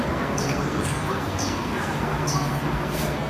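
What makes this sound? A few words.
bird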